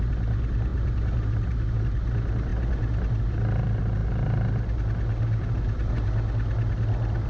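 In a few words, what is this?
outboard motor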